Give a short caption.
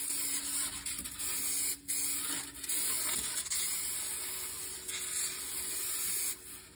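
Aerosol spray adhesive hissing from the can onto the edge of a foam patch.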